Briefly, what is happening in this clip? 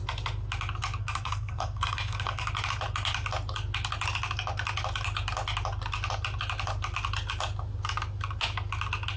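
Continuous typing on a mechanical keyboard fitted with stock Alpaca V2 linear switches, an FR4 plate and PBT keycaps.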